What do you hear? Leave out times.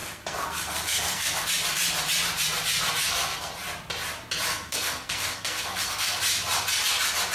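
Chalk scratching on a chalkboard in quick back-and-forth hatching strokes, as a drawn shape is shaded in.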